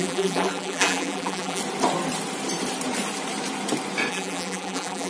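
Restaurant table clatter: plates and cutlery clinking now and then, with a faint steady hum underneath.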